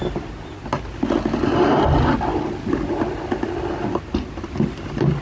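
Utility knife slitting packing tape along a cardboard box's seam, a scratchy rasp of about a second near one and a half seconds in. It is followed by a few sharp knocks and crackles of cardboard as the flaps are pulled open.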